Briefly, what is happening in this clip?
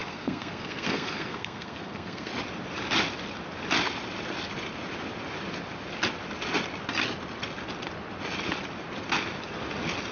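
Leafy tree branches rustling and swishing as they are pulled down and dragged, with sharp, irregular chops of a curved hand blade cutting into the wood.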